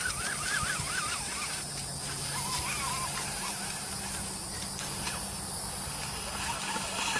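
Steady high-pitched chirring of crickets or other insects. Short wavering calls rise and fall over it in the first second and a half, and again briefly about three seconds in.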